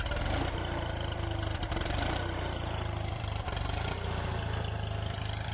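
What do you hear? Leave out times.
1987 Onan 4.0 RV GenSet (4000-watt motorhome generator), fitted with an Austin Mini muffler, cold-started.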